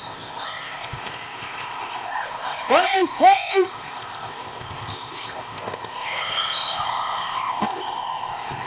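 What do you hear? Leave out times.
Volleyball rally in a large, echoing hall: a steady hubbub of many overlapping voices, with the thuds of the ball being hit.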